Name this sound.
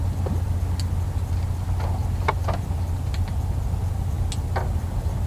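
drone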